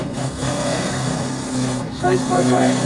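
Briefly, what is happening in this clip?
Hollowing tool cutting inside a horse chestnut blank spinning on a wood lathe: a steady rasping scrape.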